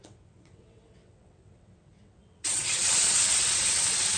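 Pearl millet adai batter poured onto a hot, oiled iron dosa griddle, setting off a sudden loud sizzle a little over halfway through that then holds steady. Before it, near silence with a couple of faint clicks.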